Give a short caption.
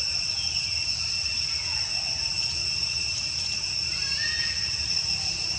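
Steady chorus of insects, a continuous high-pitched drone at a few fixed pitches, over a low rumble.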